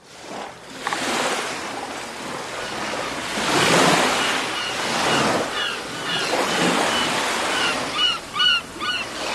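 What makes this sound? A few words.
ocean waves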